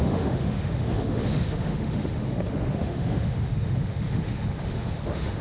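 Steady, loud wind buffeting a microphone over the rush and hiss of a kiteboard planing across choppy sea, with brief swells of spray.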